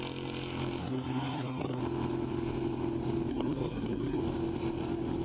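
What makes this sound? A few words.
boat engine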